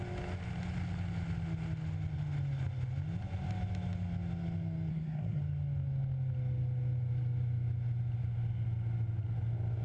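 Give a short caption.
Race car engine heard from inside the cabin, running hard on track. Its pitch rises and falls slowly as the car accelerates and brakes.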